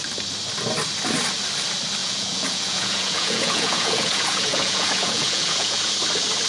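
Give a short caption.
Gray water running and gurgling down a lifted corrugated RV sewer hose into a Camco Rhino portable tote tank, draining the pipe into the tank. A few short knocks come from handling the hose.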